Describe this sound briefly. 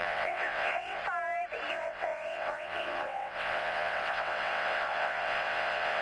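A voice coming over the air through a Ranger RCI-69FFC4 10-meter transceiver's speaker, indistinct and narrow-sounding over steady receiver hiss.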